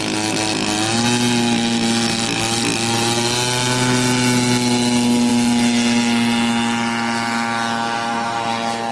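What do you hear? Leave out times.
Engine of a quarter-scale Fokker Eindecker radio-controlled model plane, running at low throttle with small changes in pitch while the plane sits and taxis.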